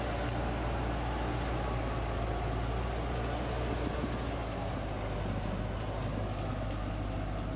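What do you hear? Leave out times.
Thaco Forland FC950 4WD truck's diesel engine working hard under load as the truck climbs a steep, loose dirt slope, tyres churning in the clay.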